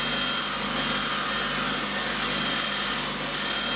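Bench grinder running steadily, its abrasive wheel spinning at speed while a twist drill bit is sharpened on it. A brighter hiss joins about halfway through.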